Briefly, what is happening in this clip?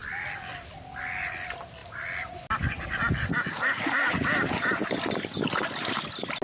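Domestic ducks quacking at intervals.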